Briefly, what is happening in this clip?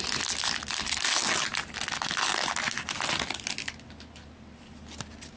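Foil wrapper of a Magic: The Gathering booster pack being torn open and crinkled. It starts with a few sharp crackles.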